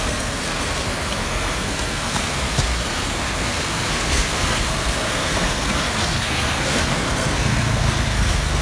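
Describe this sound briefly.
Muddy floodwater rushing past in a steady, even rush of noise.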